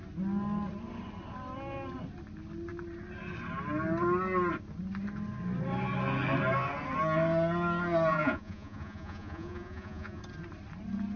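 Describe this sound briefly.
A herd of black beef cattle mooing, many calls overlapping one another without a break.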